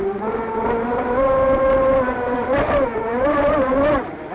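Electric motor of a 38-inch RC boat whining, its pitch rising and falling as the throttle changes, with water hissing along the hull and a few brief splashes.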